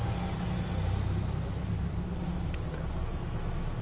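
Steady low background rumble with a faint click about two and a half seconds in.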